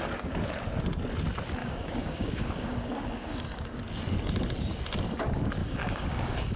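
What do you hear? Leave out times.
Mountain bike ridden fast down a dirt forest trail, with wind on the microphone and the brake and gear cable housings knocking against the frame in many short clicks: the frame's cable-port plug has fallen out, leaving the cables loose.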